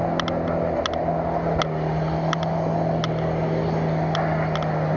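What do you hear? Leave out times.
A UAZ off-roader's engine pulls through deep mud.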